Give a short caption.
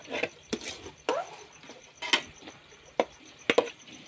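Metal bowl knocking and scraping against an aluminium cooking pot while boiled mushrooms are scooped out of the hot water: about ten irregular clinks, some ringing briefly. Crickets chirp steadily and faintly behind.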